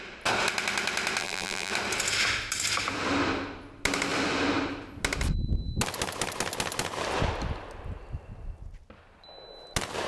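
Gunfire: two long strings of rapid shots at about ten a second, with several single shots between them.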